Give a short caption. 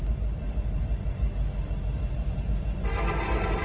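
Norfolk Southern diesel locomotive's air horn sounding for the grade crossing as the train approaches.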